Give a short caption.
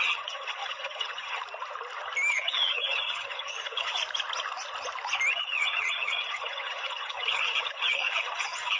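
Orange-headed thrush (anis merah) singing in bursts of quick, varied whistled phrases with short pauses between, over a steady sound of running water.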